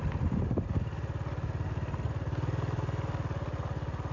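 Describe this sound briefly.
A motorbike engine running as it rides along a rough dirt track.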